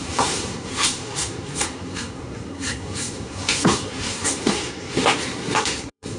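Footsteps and shuffling on a concrete garage floor, a soft step about every half second, with one sharper knock about three and a half seconds in.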